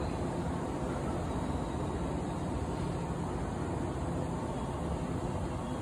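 Steady hum and rumble of a yellow JR West 117-series electric train standing idle at the platform.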